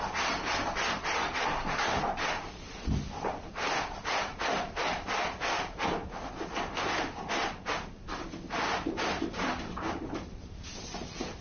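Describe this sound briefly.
Thick fabric bed of a Quechua camp bed rubbing and rustling as it is folded and rolled by hand.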